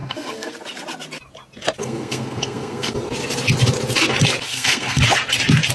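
Silicone toilet brush scrubbing inside a toilet bowl: faint, irregular scratching and rubbing strokes that grow busier in the second half.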